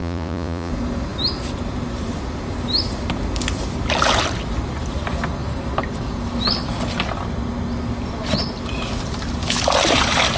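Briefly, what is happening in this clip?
Fishing net being paid out from a wooden rowboat: water splashing and sloshing, with sharp knocks against the boat.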